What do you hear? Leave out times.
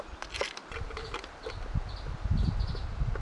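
Large knife chopping vegetables on a wooden cutting board: irregular sharp knocks, several in quick succession at times, over a low rumble.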